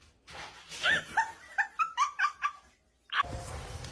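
A dog giving a quick run of about eight short, high yips, each falling in pitch. Near the end the yips stop and a steady background hiss comes in.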